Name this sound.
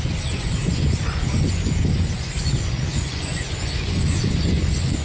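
bird flock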